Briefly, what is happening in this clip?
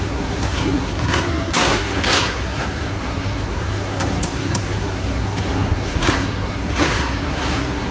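Steady factory machinery hum, broken now and then by short swishing scrapes as copper-clad laminate sheets are slid and stacked.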